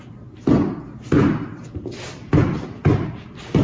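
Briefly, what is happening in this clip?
Hayabusa T3 boxing gloves landing body punches on a person's torso.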